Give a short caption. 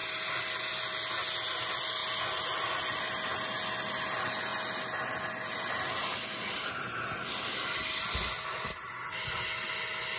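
Handheld air vacuum running steadily, sucking dried tire-foam residue and dust out of crevices in the engine bay.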